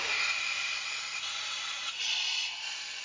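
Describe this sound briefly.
Air-powered spray gun with a suction canister hissing as it blasts cleaning spray over an engine cylinder head, in bursts with short breaks.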